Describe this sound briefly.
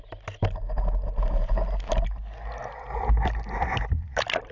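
Water splashing and churning around a spearfisher with a freshly speared pike.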